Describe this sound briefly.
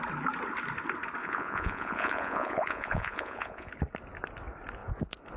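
Muffled underwater rumbling and gurgling of seawater, heard through an action camera's housing below the surface.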